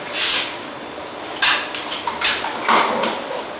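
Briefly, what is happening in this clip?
A beagle rummaging on a wooden dining table: irregular knocks, clinks and rustles as it moves about and noses at the things on the tabletop.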